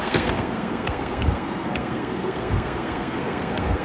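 Low steady background noise with a few faint, light taps of a stylus on a tablet's glass screen during handwriting.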